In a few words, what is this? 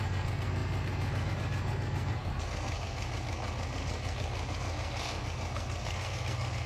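dredge engine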